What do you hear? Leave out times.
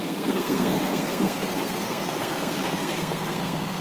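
Marinated raw chicken pieces sizzling and crackling in hot oil in a metal kadai.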